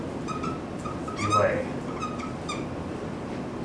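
Dry-erase marker squeaking on a whiteboard as words are written: a run of short, high squeaks, the longest and loudest about one and a half seconds in, stopping before the end.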